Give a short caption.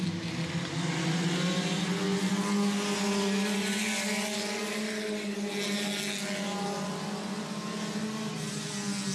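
A pack of compact-class race cars running laps on an oval, their engines revving up and down in pitch.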